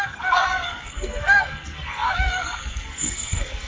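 A flock of geese honking, several calls in quick runs over the first two and a half seconds, then dying away.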